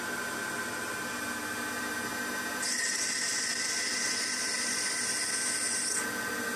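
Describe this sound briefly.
CNC-converted Optimum 180x300 mini lathe running under program with a steady whine from its motors while it turns a white plastic workpiece.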